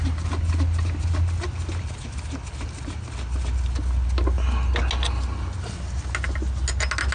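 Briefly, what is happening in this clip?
Light metallic clicks and taps as a new aluminium water pump is set against the engine and its bolts are handled and started by hand.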